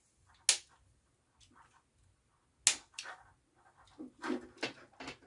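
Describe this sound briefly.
Scattered sharp clicks and rattles of small parts being handled.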